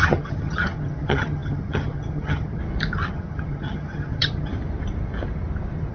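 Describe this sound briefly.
A person chewing a mouthful of food close to the microphone, with short wet mouth clicks scattered throughout.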